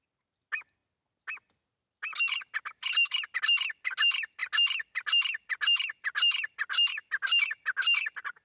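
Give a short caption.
Grey francolin (titar) calling: a few single notes and a soft chatter.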